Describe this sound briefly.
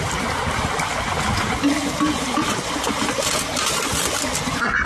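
Farmyard poultry calling: a quiet stretch with a few faint clicks.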